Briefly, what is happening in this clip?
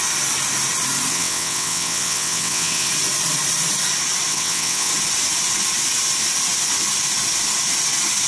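Band sawmill blade ripping lengthwise through a log slab as it is pushed along the table: a steady high hiss.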